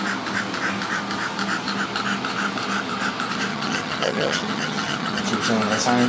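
Micro exotic bully dog panting in a fast, even rhythm, over a low steady hum.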